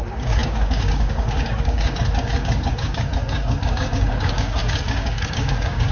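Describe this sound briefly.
Hot rod engine with short open exhaust headers idling: a steady low rumble with a rapid, even pulse.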